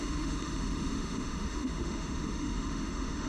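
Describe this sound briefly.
Steady hum of a car running, heard from inside the cabin.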